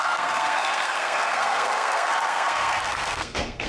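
Audience applause, starting suddenly and dying away about three and a half seconds in. A low hum and a few short knocks follow near the end.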